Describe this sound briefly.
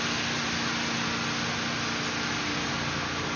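A steady hiss with a low, even motor-like hum underneath, holding at one level throughout.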